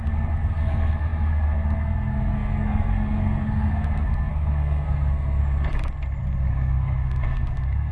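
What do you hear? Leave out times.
SYM Citycom 300i scooter's single-cylinder engine running at road speed, its note stepping up and down with the throttle, under steady wind rumble on the bike-mounted microphone.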